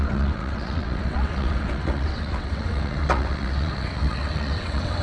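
Flexity tram approaching and slowing into the stop over a low street rumble, its electric drive giving a faint whine that falls in pitch near the end. A single sharp click about three seconds in.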